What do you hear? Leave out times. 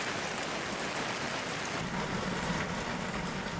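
Large hail and heavy rain pelting down, a dense, steady noise.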